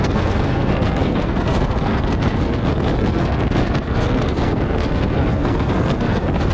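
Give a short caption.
Steady wind rush on the microphone of a motorcycle moving at highway speed, with the Yamaha Ténéré 700's parallel-twin engine and road noise blended beneath it.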